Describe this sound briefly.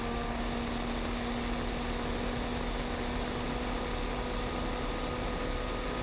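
In-car sound of an MG Lola EX257 sports prototype's turbocharged 2.0-litre four-cylinder engine at racing speed, with heavy wind rush.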